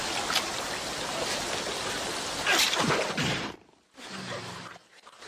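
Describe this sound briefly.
Rushing river water, a steady noise.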